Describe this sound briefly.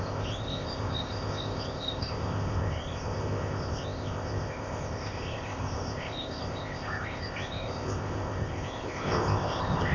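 Eurasian coot family at the nest: a couple of sharp short calls and many high, thin peeps of the chicks, over a steady low rumble.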